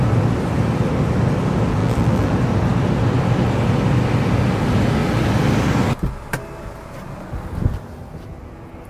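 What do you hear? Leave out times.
An MG6 sedan driving, a steady rush of engine and road noise.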